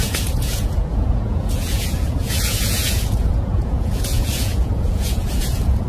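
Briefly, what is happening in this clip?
Footsteps crunching through dry fallen leaves.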